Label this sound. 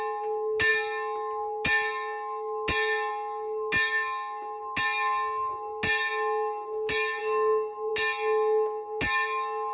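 church bell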